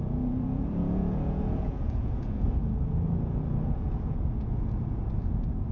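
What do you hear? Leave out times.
A 2005 Ford Mustang GT's 4.6-litre V8 running under way, heard from inside the cabin as a steady low rumble.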